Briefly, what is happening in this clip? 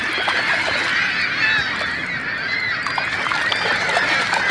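A flock of birds calling together, many short, high calls overlapping without a break.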